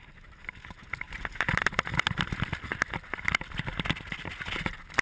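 Mountain bike descending a dirt forest trail, heard from a camera on the rider: tyre and wind noise, with many quick rattles and knocks as the bike runs over bumps. It gets louder as speed builds about one and a half seconds in.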